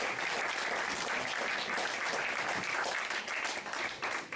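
Audience applauding, the clapping thinning out into separate claps near the end.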